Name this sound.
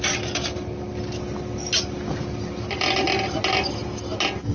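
metal clinking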